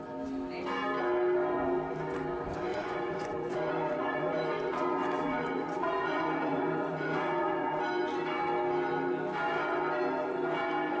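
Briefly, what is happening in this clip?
The electrically swung bells of San Rufino cathedral in Assisi, five bells of a six-bell set in E-flat, ringing together in a full festive peal. Their overlapping strokes make one continuous wash of bell tones.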